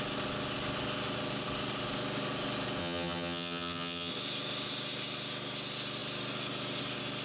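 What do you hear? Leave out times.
Sandblaster blasting two-pack paint off an aluminium boat hull: a steady, loud hiss of air and grit. Its sound changes abruptly a few times.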